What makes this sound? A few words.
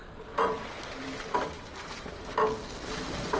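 clock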